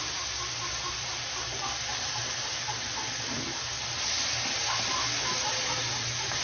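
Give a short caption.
Chicken pieces frying in a metal wok with chopped onion and garlic: a steady sizzling hiss with small crackles, while a spatula stirs and turns the meat.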